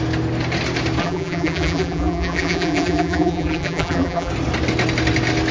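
Komatsu hydraulic excavator's diesel engine running steadily, with a fast, even clatter and a steady whine over it.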